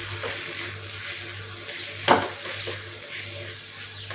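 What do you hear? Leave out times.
Okra sizzling in a non-stick kadai while a wooden spatula stirs in roasted gram flour, scraping through the mix.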